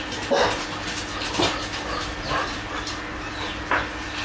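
A dog barking three short, separate barks, the first the loudest, over a faint steady hum.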